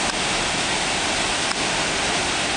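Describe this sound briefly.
Waterfall pouring over large boulders: a loud, steady, unbroken rush of white water.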